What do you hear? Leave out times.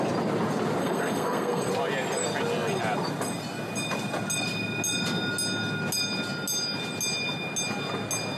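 Small amusement-park train running along its track.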